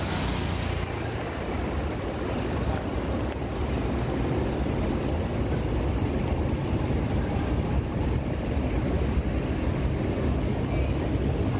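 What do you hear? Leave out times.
Street traffic ambience: a steady low rumble of vehicle engines.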